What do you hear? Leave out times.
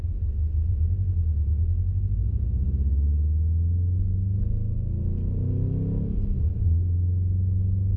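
Cabin sound of a 2020 Subaru WRX STI with a Stage 3 tune and turbo-back exhaust: its turbocharged 2.5-litre flat-four drones low at cruise.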